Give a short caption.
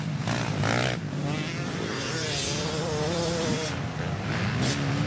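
Vintage twinshock motocross bikes racing past, several engines revving up and falling away again and again as riders accelerate out of corners.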